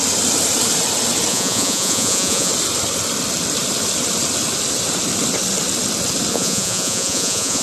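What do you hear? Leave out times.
A pan of oyster and potato curry simmering over a gas stove: a steady hiss of bubbling liquid and burner flame, with a few faint crackles.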